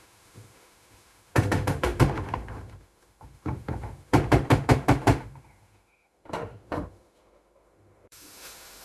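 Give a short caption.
Wooden spatula stirring and scraping chicken and onion filling around a frying pan, in two quick runs of strokes and a shorter third.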